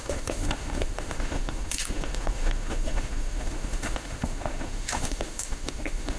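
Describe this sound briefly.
A person chewing raw salmon close to a lapel microphone: soft chewing with many short mouth clicks at irregular intervals.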